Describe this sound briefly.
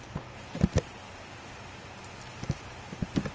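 Computer keyboard keys and a mouse clicking in irregular clusters as a word is typed, over a steady low hum.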